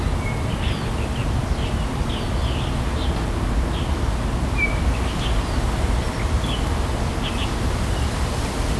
榕園, Jinhu Township - in the Park
in the Park, Birds singing, In the woods
Zoom H2n MS +XY